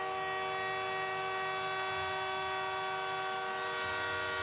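The Montreal Canadiens' arena goal horn blowing one long, steady blast with several pitches sounding together. It signals a home-team goal.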